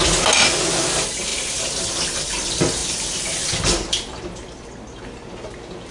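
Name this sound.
water tap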